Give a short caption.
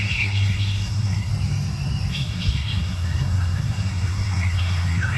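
Wild birds chirping and calling in short, scattered phrases.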